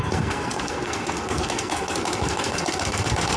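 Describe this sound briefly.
Janome Secio 8200 sewing machine stitching at speed, a fast, even chatter of needle strokes, as the hoop is moved by hand for free-hand embroidery, outlining a flower in black thread.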